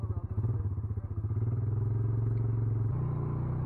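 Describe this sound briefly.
Four-wheeler (ATV) engine running with an even putter.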